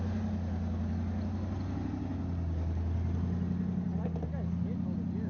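1979 Ford pickup's engine running steadily at low revs as the lifted 4x4 crawls through snow, its pitch shifting slightly with the load.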